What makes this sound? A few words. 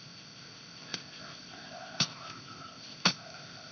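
digging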